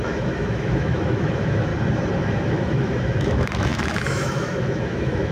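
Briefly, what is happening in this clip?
Steady drone of a vehicle's engine and tyres heard from inside the cab while driving on a highway.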